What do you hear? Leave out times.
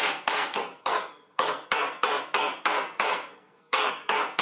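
Wire being hand-wound into a coil around a steel rod to make flat-belt lacing.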